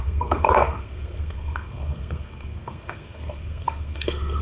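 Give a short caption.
A dog gnawing on a bone: irregular crunches and clicks.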